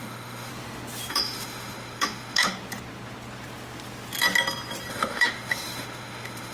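Worn vintage open-end wrench clinking against the nut of a harmonic balancer installer tool as it is fitted and turned: about half a dozen sharp metal clinks, each with a short ring, the loudest a little after two seconds in.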